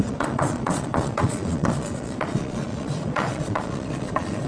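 Chalk writing on a blackboard: short taps and scratchy strokes at an uneven pace, several close together at first, then more spaced out.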